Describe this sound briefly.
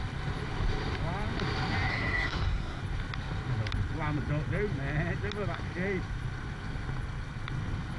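AJS Tempest Scrambler 125's single-cylinder four-stroke engine running steadily as the bike cruises, with scattered sharp clicks.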